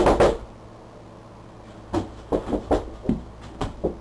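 Knocking on a door: a quick burst of loud knocks at the start, then a pause, then a scattering of lighter knocks and thuds in the second half.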